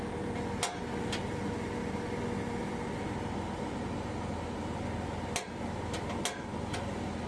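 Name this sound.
range hood fan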